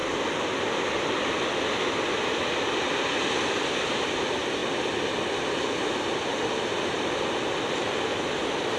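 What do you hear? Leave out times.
Ocean surf breaking along a beach, heard as a steady, even wash with no single wave crash standing out.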